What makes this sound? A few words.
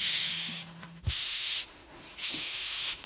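beetle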